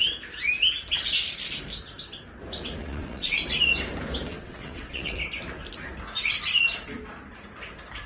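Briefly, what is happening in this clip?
A flock of European goldfinches of the large Major type twittering and calling, with many short, bright chirps overlapping throughout.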